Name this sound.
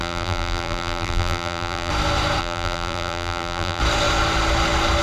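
motorcycle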